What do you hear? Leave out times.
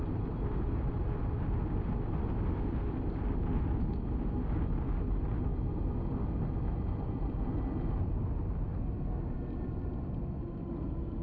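Wind rushing over a moving action camera's microphone, a steady low rumble, with a faint whine underneath that slowly rises and falls in pitch.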